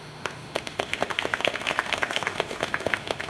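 Scattered outdoor clapping from a small crowd: many separate claps that start about half a second in and die away near the end. It is applause for a marching band that has just finished playing.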